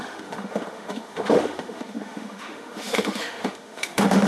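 Plastic electrical parts clacking and rattling as they are handled and set down on a tabletop. There is a sharp knock about one and a half seconds in and a louder clatter near the end.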